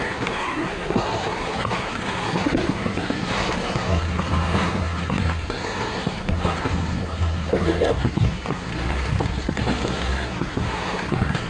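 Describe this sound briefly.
Indistinct voices of several people talking outdoors, none close to the microphone, over a low bass line that steps between a few notes.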